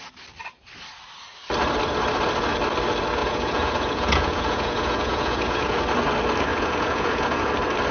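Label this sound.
drill press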